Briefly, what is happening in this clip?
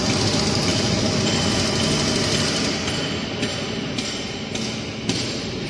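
A 350-ton double-cylinder hydraulic wheelset press running, with a steady machine hum and hiss.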